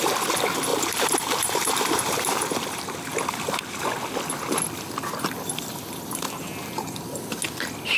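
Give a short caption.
Dogs wading and splashing in lake shallows.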